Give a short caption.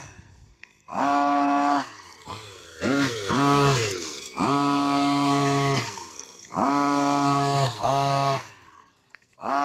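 Modified 30.5cc two-stroke gasoline engine of an HPI Baja 5B RC car, revved in about a dozen short full-throttle bursts as it is driven.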